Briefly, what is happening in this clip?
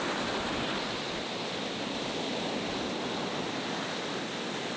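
Ocean surf.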